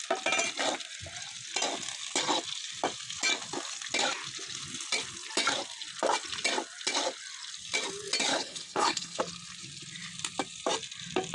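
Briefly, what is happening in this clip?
Sliced onions sizzling in hot oil in an iron kadhai.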